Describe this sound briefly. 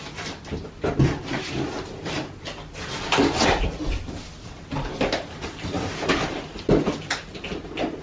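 Large flat-pack cardboard boxes being handled and pulled open: irregular knocks, scrapes and rustling of cardboard and packing, with a few sharper bangs.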